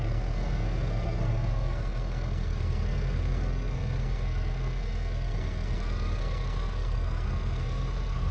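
Ford Transit Connect's 1.6-litre EcoBoost turbocharged four-cylinder engine idling steadily, heard from the open engine bay.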